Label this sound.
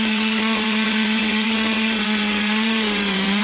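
chainsaw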